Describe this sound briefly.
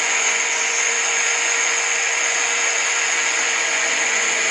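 Electric drill clamped upright in a stand as a homemade drum sander, its motor running steadily with a high whine while the sanding drum grinds the edge of a wooden cutout held against it.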